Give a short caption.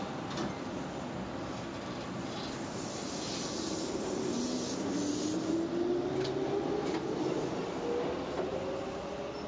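Shizuoka Railway 1000 series electric train standing at the platform with a steady electrical hum from its equipment.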